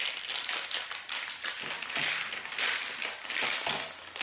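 A protein bar's plastic wrapper crinkling and crackling as it is torn open and peeled back by hand, with many small irregular clicks.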